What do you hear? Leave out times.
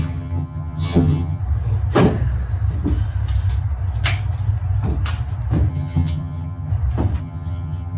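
Scattered knocks, clicks and clunks of fishing gear being handled and moved about in a pickup truck bed.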